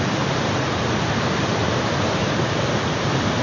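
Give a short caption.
Whitewater rapids of a man-made kayak run rushing steadily, water churning and tumbling over rock drops in an even, unbroken rush.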